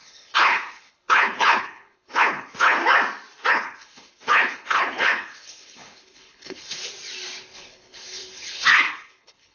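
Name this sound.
dog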